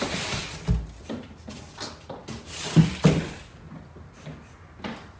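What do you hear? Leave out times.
Cardboard of a large speaker shipping box being handled and pulled open: rustling and scraping with a few dull knocks.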